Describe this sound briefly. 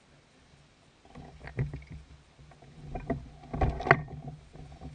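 Knocks and rattles of fishing gear against a plastic Hobie kayak while a bass is played and netted, with a low steady hum underneath.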